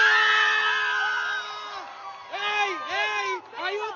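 A woman screaming with excitement: one long, steady, high scream held for about two seconds, then several shorter shrieks that rise and fall in pitch.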